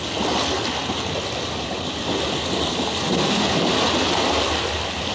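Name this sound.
water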